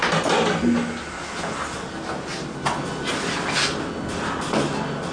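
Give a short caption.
Indistinct voices echoing in a large hall, mixed with the sounds of a KONE glass elevator ride.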